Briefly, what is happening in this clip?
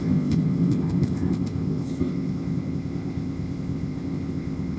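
Jet airliner cabin noise during landing: a steady rumble of engines and airflow as the plane touches down and rolls out on the runway.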